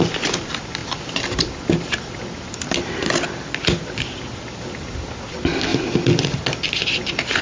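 Lenormand cards being drawn from a small deck and laid down on a cloth-covered spread: a string of light clicks and slaps as cards are flicked and set down, the sharpest about three and a half seconds in, with soft sliding and rustling between.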